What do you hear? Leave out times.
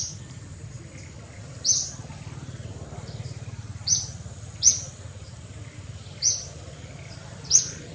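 A bird calling.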